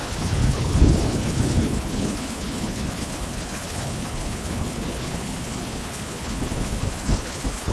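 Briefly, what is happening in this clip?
Thunderstorm: steady rain with repeated thunder.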